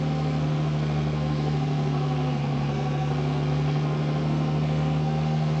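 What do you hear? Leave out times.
Diesel engine of a Bell 4206D tractor hitched to a tile plow, running steadily close by at a near-constant idle.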